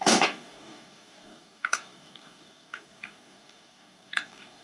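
Scattered plastic clicks and taps from fingers prying at batteries that sit flush in a 1996 Yak Bak voice-recorder toy's battery compartment, with one louder knock just after the start.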